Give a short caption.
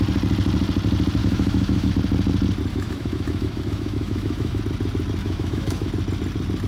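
Open-exhaust Yamaha YZF750R four-cylinder race bike engines blipped repeatedly, the revs rising and falling. After a brief break, a Honda VTR1000 SP-1's V-twin settles into a steady idle.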